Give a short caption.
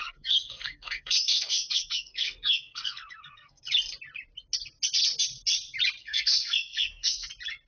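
Budgerigars chirping and warbling in rapid, high-pitched chatter, with a few brief pauses.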